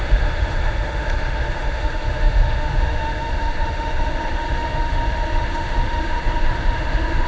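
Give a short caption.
Electric bike motor whining steadily.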